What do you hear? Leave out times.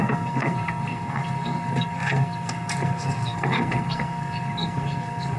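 Tabletop egg incubator's fan and motor humming steadily in two held tones, with a few short knocks and taps.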